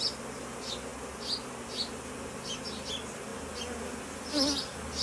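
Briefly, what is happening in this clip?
Honey bees buzzing steadily in a low hum from an opened hive.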